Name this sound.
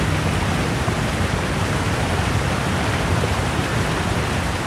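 waterfall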